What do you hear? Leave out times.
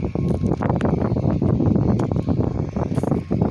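Wind buffeting the phone's microphone in irregular gusts, a loud low rumble that rises and falls.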